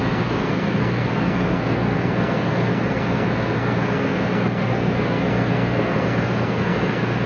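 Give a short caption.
Loud, steady machinery drone of a ship's engine room: a constant hum of several low tones under an even hiss, unchanging throughout.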